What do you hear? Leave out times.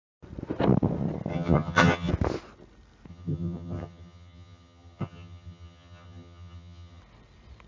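Hands handling a steel vernier caliper on a wooden desk.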